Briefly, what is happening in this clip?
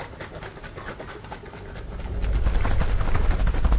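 Shaving cream foam crackling and popping close to a binaural microphone, a dense fine crackle.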